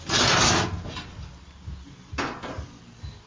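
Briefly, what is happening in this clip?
Welded sheet-steel floor panel being handled and turned over, scraping and knocking against the metal floor pan in a few short rushes.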